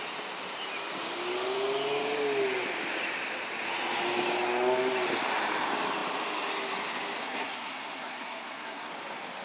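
Cars driving past on a city street: a steady wash of tyre and engine noise, louder as vehicles go by between about one and a half and five and a half seconds in.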